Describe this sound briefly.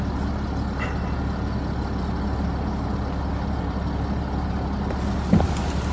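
Jaguar XF's 3.0-litre V6 turbodiesel engine idling steadily, heard from inside the cabin as a low, even hum.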